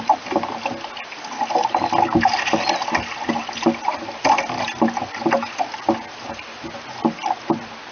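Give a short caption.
Small waves slapping and splashing against the hull and outriggers of a Hobie Adventure Island sail kayak, a constant run of irregular knocks and splashes.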